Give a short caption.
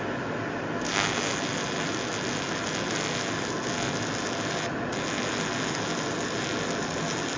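Stick (MMA) welding with a 2.5 mm electrode at about 80 amps.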